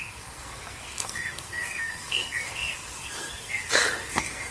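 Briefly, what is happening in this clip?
Small birds chirping, with short rising and falling calls, over a low steady rumble.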